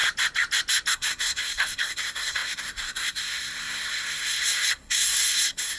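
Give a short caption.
Aerosol spray-paint can hissing in many short passes, with brief breaks between strokes, as paint goes onto an outboard motor's top cowl.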